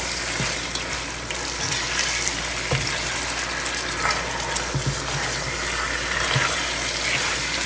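Beef and sliced onions sizzling in a frying pan as a spatula stirs them, with a few light knocks of the spatula against the pan.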